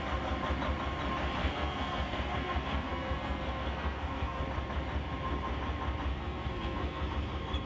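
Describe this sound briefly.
Red diesel shunting locomotive running light along yard tracks.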